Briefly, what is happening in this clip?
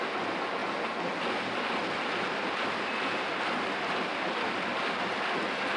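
Large football-stadium crowd making a loud, steady wash of noise in which no single voice stands out.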